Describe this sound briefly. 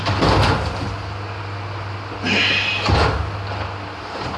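A few knocks and thumps like a door or panel being moved or shut.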